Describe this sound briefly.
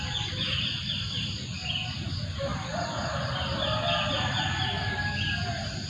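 Morning bird chorus: small birds chirping in short, quickly repeated phrases throughout, with a rooster crowing a few times, over a steady low background noise.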